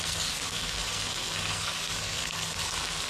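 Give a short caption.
Chicken pieces sizzling steadily in hot oil in a wok.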